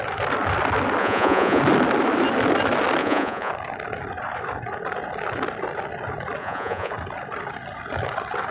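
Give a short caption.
Motorcycle engine running on the move, mixed with heavy wind rushing over the microphone. The rush swells and eases with the ride.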